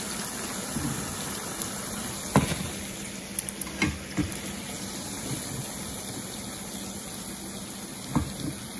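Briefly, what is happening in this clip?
Onion pakoras deep-frying in hot vegetable oil, a steady sizzle, with a few light taps of a slotted spatula against the pan as fritters are lifted out.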